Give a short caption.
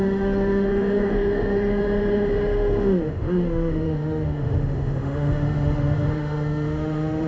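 Onboard sound of a two-stroke racing kart engine at high revs under racing load.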